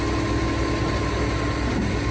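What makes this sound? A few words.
truck engine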